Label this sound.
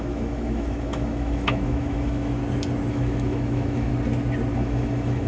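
refrigeration equipment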